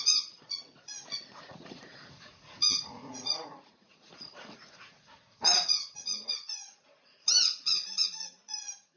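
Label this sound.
squeaky toy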